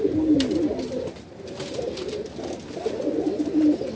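Domestic pigeons cooing, several low coos overlapping, with a brief click about half a second in.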